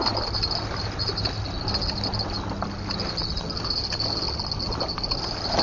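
Insects trilling steadily in a high, pulsing buzz, over a low background rumble.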